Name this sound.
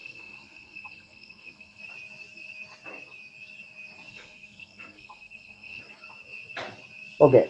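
rooster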